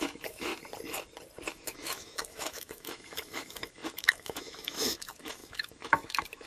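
Close-miked chewing of a crispy fried hash brown, with many small, irregular crunches and wet mouth sounds.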